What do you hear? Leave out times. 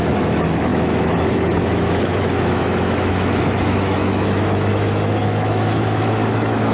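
2012 Yamaha Jupiter Z 115cc underbone motorcycle's single-cylinder four-stroke engine running while being ridden, its pitch rising and falling gently with the throttle, with road and wind noise.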